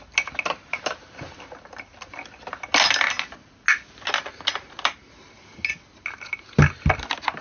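Clicks, knocks and clatter of a Hoover PurePower Enigma vacuum cleaner's parts being handled as its wheels are taken off, with a loud ringing clatter about three seconds in and two sharp knocks near the end.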